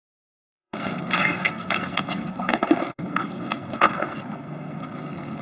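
Silent for about a second, then a skateboard on concrete: wheels rolling and sharp wooden clacks of the deck. The two loudest clacks come about two and a half and three and a half seconds in, the last as the board lands under the skater.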